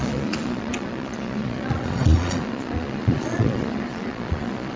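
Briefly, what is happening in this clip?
A few short knocks and metallic clinks of things being handled at a table.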